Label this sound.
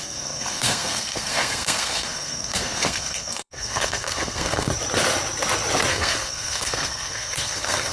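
insects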